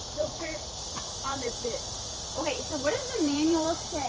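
Steady high chirring of an insect chorus, with quiet women's voices talking and loudest toward the end.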